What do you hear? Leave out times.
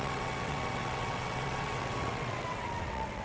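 Cummins DMF14HZ turbocharged six-cylinder diesel engine of a KiHa 47 railcar, free-revved while stationary.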